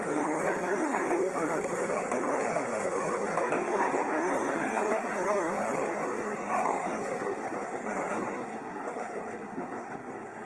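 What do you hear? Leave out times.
Seibu 20000-series electric train pulling out and accelerating past.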